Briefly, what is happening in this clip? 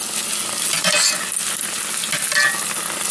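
Bake dough deep-frying in hot oil in a metal saucepan, a steady sizzle, with a few sharp clinks of a metal spoon against the pot as oil is spooned over the dough.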